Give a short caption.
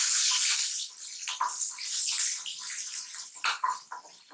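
Peeled shallots hitting hot oil with tempering spices in a kadai.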